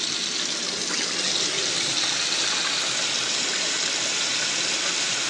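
Kitchen faucet running a steady full stream into the open drain of a stainless steel sink, a continuous rush and splash of water. The water goes straight down the freshly cleared drain line as a flow test after the clog was rodded out.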